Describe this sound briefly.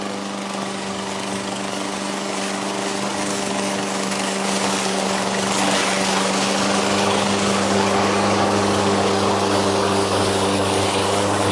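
Birds chirping with a couple of sharp knocks.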